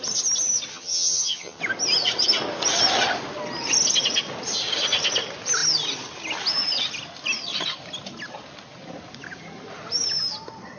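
A baby macaque's high-pitched squealing cries, a string of short calls that arch up and fall away, coming irregularly with a quieter stretch near the end before one more cry.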